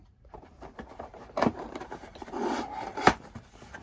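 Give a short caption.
Cardboard box being handled: a few light knocks.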